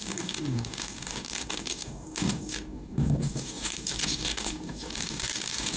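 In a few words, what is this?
foil wrapper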